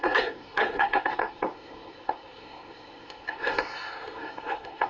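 Quick run of sharp clicks and knocks as a magnet-fishing magnet and its eyebolt and nut are handled on a hard surface, then a short rasp about three and a half seconds in and a couple more clicks.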